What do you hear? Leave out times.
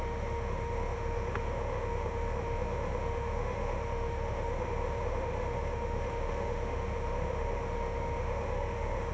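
A 2000 John Deere 6410L tractor's 4.5 L four-cylinder turbocharged diesel engine idling steadily.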